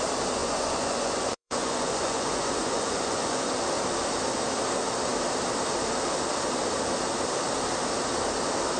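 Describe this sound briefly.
Steady, even rushing of airflow and engine noise heard aboard an aircraft in flight.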